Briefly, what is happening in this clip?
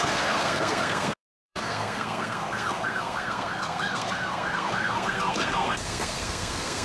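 Emergency vehicle siren in a fast yelp.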